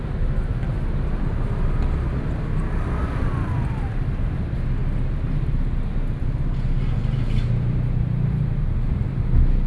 Taoyuan, Taiwan - Place the morning
Square in front of the station, Sony PCM D50 + Soundman OKM II
Taoyuan City, Taoyuan County, Taiwan, 11 September 2013